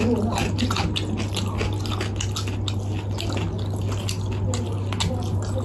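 Close-up mouth sounds of people eating: chewing with many short wet clicks and crisp crunches from bites of raw cucumber slices, over a steady low electrical hum.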